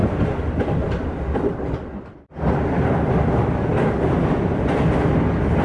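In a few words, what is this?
metro train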